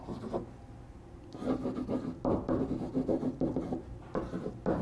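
Marker pen writing on a whiteboard: irregular scratching strokes with a few sharp squeaks, starting about one and a half seconds in.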